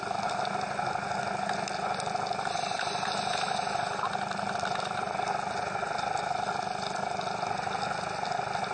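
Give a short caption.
Underwater reef ambience heard through a camera housing.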